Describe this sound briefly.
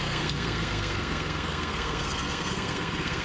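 Woodland Mills portable bandsaw mill running under load, its band blade sawing lengthwise through an alder log.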